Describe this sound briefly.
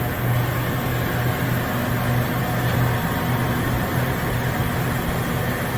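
Steady low hum of running shop machinery.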